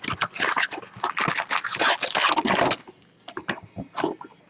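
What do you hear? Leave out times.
Foil trading-card pack wrappers being torn open and crinkled by hand: irregular bursts of crackling and crinkling with short pauses between.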